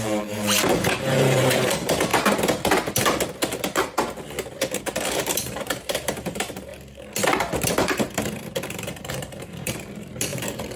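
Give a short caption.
Beyblade X spinning tops whirring and clashing in a plastic stadium.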